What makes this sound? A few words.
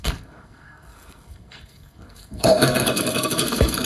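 fork stirring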